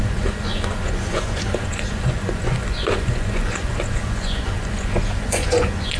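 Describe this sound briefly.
Close-miked chewing of a Turkish pide, a meat-topped flatbread, with the mouth closed.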